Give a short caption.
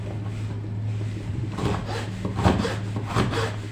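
Kitchen knife cutting a large raw carrot into thin julienne strips on a wooden cutting board.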